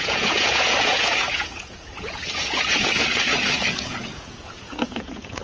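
A Muscovy duck bathing in a plastic kiddie pool, splashing the water hard in two bouts of about two seconds each, the second starting a little over one and a half seconds in.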